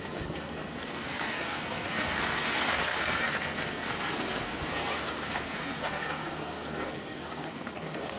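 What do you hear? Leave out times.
Chairlift running: a steady low mechanical hum from the lift machinery with the haul rope's clicking and clatter. It grows gradually fainter as the view moves away from the station.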